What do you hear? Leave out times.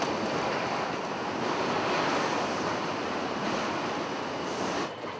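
Steady, loud, rushing din of a tin-can production line, with conveyors and empty cans rattling and a few faint clanks.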